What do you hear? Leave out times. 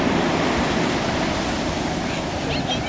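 Ocean surf breaking and washing up a sandy beach.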